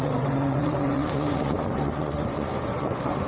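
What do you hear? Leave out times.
Small motor vehicle's engine running at a steady pitch while driving, over rushing road noise.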